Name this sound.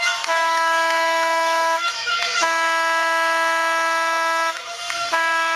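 horn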